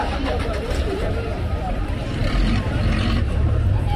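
Busy street ambience: many voices of passers-by chattering, over the steady low rumble of a minibus engine running close by.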